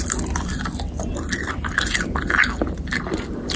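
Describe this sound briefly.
Close-miked chewing and biting of Popeyes fried chicken, with scattered sharp crunches of the crispy breading and wet mouth sounds. A steady low hum runs underneath.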